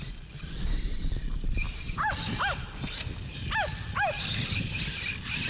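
Small dog barking four short, high yaps in two quick pairs over a low rumbling noise, which is loudest about half a second in. A faint steady high whine runs under the barks.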